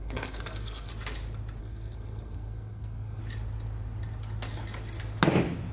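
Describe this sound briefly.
Small metallic clicks and rattles of wall switches and their metal mounting straps being handled and wires worked with wire strippers, coming in short clusters.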